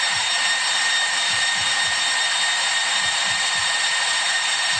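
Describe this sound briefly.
Small DC cooling fans on a Peltier cooler's heatsink running steadily: a constant airy whir with a high, even whine over it.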